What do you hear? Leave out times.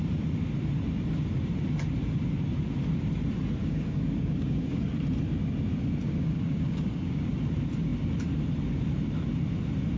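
Steady cabin noise inside an Airbus A320-232 in flight: a constant low drone of airflow and its IAE V2500 turbofan engines, heard by a window seat.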